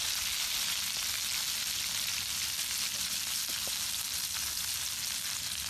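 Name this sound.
frying fish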